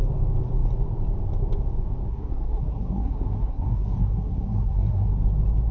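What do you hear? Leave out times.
A Chevrolet Camaro ZL1's supercharged LSA V8 pulling the car along at low speed, heard from inside the cabin.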